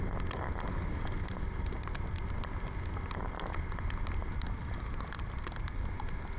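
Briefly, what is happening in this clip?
Riding a motorbike in the rain: raindrops strike the handlebar camera as many short, scattered clicks over a steady low rumble of wind and road noise.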